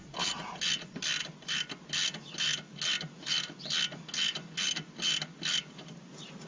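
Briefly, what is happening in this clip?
Hand ratchet with a 15 mm socket turning a bolt on a Ford F350's front sway bar bushing bracket.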